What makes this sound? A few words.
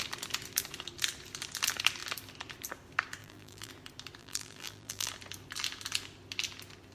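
plastic wrapper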